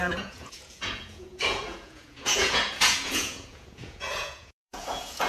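A woman's voice speaking quietly in short, broken phrases, with a brief dropout to silence about four and a half seconds in.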